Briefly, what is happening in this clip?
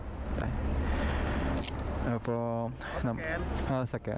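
Steady low rumble of a motor vehicle engine running close by, with a broad hiss over it.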